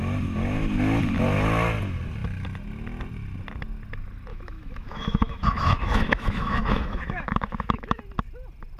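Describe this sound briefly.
Quad bike engine revving up and down as it fords a river, with water splashing around it.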